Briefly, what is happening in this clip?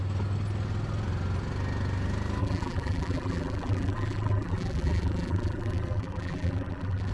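A small vehicle's engine running at a steady speed as it drives along, a constant low hum with no change in pitch.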